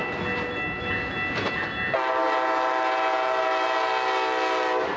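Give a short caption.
Amtrak Siemens Charger diesel locomotive sounding its multi-note air horn in blasts of long, long, short, long, long as it approaches, the last blast the longest. After the horn stops, the train's wheels rumble and clatter over the rails as the bilevel passenger cars pass close by.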